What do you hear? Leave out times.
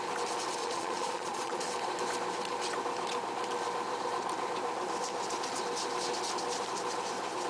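Steady mechanical hum of a running machine, with faint scrapes and clicks of plastic hair dryer parts being handled.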